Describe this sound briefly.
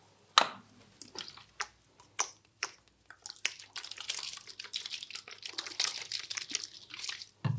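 Close-miked handling of plastic product containers on a barber's counter: a string of clicks, taps and knocks as jars and lids are picked up, opened and set down.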